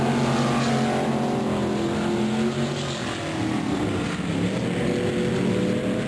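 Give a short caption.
Pure stock dirt-track race cars running in a pack, several engines overlapping and each repeatedly rising and falling in pitch as the drivers get on and off the throttle.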